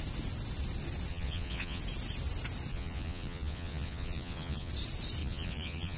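Insects chirring in one steady, unbroken high-pitched drone, over a low rumble.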